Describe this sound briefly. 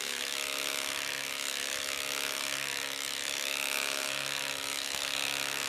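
Ryobi HP 3/8-inch cordless impact wrench hammering steadily without a break as it drives a long lag screw into a wooden stump.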